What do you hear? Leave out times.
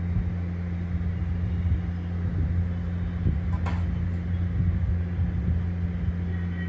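A steady low hum.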